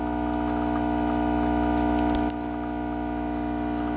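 Espresso machine pump humming steadily during a shot extraction; the hum steps down slightly in level about halfway through.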